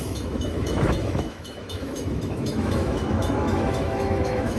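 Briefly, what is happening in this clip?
Double-stack container freight train rolling past at close range: a loud, steady rumble and rattle of steel wheels on the rails, with many sharp clicks.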